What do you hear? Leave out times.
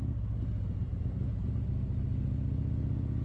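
Harley-Davidson touring motorcycle's V-twin engine and exhaust running steadily under way, heard from the saddle. The low note dips and climbs again several times with throttle and gear changes.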